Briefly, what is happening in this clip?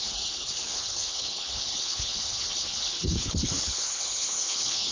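Electric disinfection fog machine (heated atomizing sterilizer) jetting out fog with a steady hiss.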